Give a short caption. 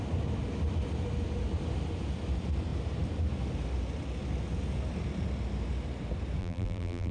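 Steady low rumble of outdoor city background noise, with no clear single event standing out.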